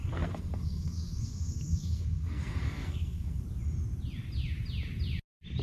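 A songbird singing a run of quick falling notes, about four a second, with a moment of silence in the middle of the run, over a steady low rumble.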